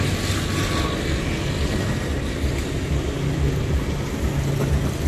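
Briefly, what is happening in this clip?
City street traffic of cars and motorcycles passing, a continuous engine rumble.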